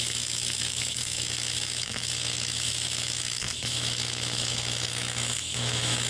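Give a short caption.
AC TIG welding arc buzzing steadily while tacking an oil-contaminated aluminum casting, with a low hum under a hissing crackle.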